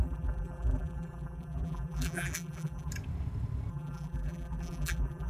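Steady low background hum with a few light clicks of small parts being handled, a cluster about two and a half seconds in and one more near the end.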